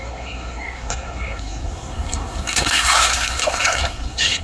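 A large fish dropped from a landing net hits shallow water with a loud splash about three seconds in, then thrashes and sloshes briefly among the reeds as it swims off.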